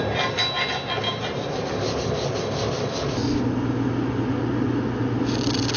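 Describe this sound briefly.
Stick-welding arc burning hardfacing electrodes.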